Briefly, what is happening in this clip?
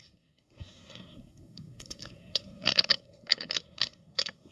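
Handling noise of a camera and its mount being moved and readjusted: a series of sharp clicks, taps and scrapes.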